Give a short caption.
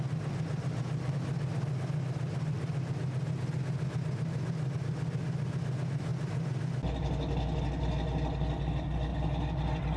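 A vehicle engine running steadily.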